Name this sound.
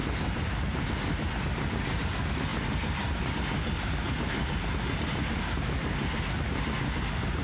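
freight train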